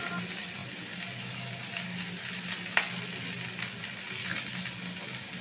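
Chopped okra frying in hot mustard oil in a steel kadhai, a steady sizzle. One sharp click comes about two and a half seconds in.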